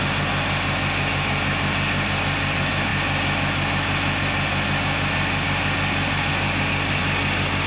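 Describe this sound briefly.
Steady low drone of a running engine or motor, with an even fine pulsing.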